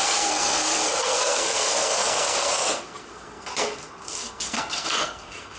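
Water spraying from a shower hand-spray into a 20-litre plastic bucket as it fills, shut off abruptly about two and a half seconds in. A few sharp knocks and clatters follow as the shower head and tap are handled.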